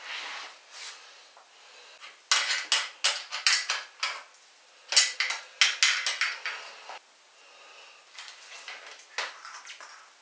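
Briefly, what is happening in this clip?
Metal parts of a motorized bicycle clinking and rattling as they are handled, in quick clusters of sharp clanks.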